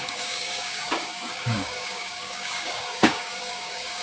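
Crisp fried glutinous-rice sticks being picked up and handled: a few soft knocks and one sharp click about three seconds in, over a steady faint background hum.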